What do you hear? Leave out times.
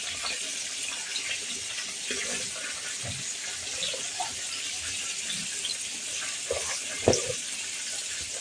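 Water running and splashing, as from a tap.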